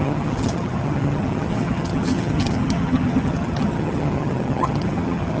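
Hens pecking at sardines on the ground: a few faint, sharp pecking clicks over a steady low rumble, with one brief soft chicken note about four and a half seconds in.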